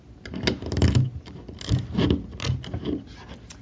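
LEGO plastic bricks and plates being handled on a tabletop: a series of small, irregular clicks and rubs.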